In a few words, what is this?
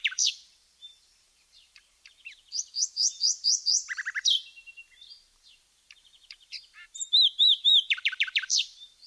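songbird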